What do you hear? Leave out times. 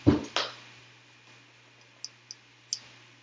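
A white paperboard trading-card box being cut open with a utility knife and handled: a series of short scrapes, taps and knocks.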